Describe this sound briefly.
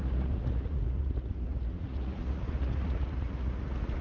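Wind buffeting the microphone over the steady running of a center-console boat under way, engine drone and hull-on-water noise blended together. A faint steady engine tone sits under the wind now and then.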